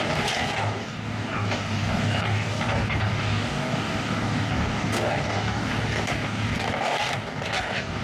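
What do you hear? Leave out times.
Excavator bucket and hydraulic thumb tearing into a building's metal roof: repeated cracking and crunching of roof panels and the structure beneath, over the excavator's diesel engine running steadily.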